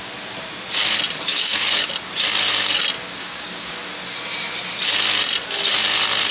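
Industrial flatbed sewing machine stitching a folded hem through a hemming folder in four short runs, two about a second in and two near the end, with a steady hum between runs.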